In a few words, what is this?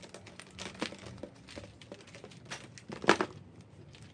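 plastic eggs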